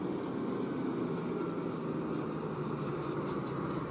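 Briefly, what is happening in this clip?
Diesel cargo truck engine running steadily under load as the truck rounds a tight hairpin bend, a continuous low rumble.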